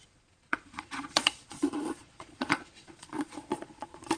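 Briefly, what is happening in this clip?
Close-up handling of a PVC pipe and its plastic water-bottle cap: irregular small clicks, taps and scrapes.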